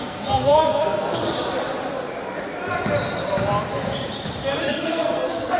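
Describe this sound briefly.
Basketball game sound in an echoing gymnasium: a ball dribbling on the hardwood, sneakers squeaking and players' and spectators' voices.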